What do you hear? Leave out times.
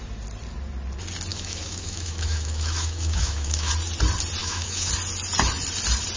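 Butter sizzling in a non-stick frying pan of dry vermicelli.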